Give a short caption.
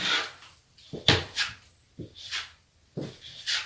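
Plastering knife scraping plaster across plasterboard.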